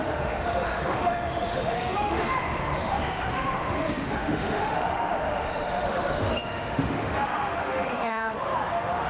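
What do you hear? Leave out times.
Dodgeball players shouting and calling out over one another, with dodgeballs repeatedly bouncing on the hardwood gym floor and hitting players, all echoing in a large hall.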